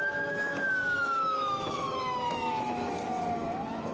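Fire truck siren wailing: a slow rise that peaks about half a second in, then a long fall over about three seconds before it starts rising again near the end.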